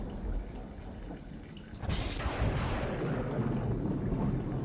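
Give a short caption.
Heavy rain.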